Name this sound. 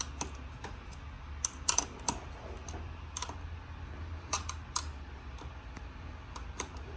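screw and nut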